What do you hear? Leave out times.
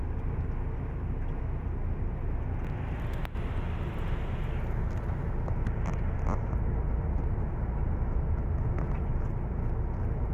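Steady low rumble of a truck's engine and tyres at motorway speed, heard from inside the cab.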